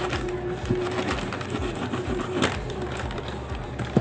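Crinkling and rustling of a foil packet being cut open, with two sharp clicks, the louder one about two and a half seconds in and the other near the end.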